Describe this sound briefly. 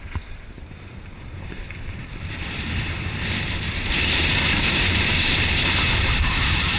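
Mountain bike descending a dirt trail, heard from a camera on the bike or rider: steady wind noise on the microphone and tyres rolling over dirt and loose stones.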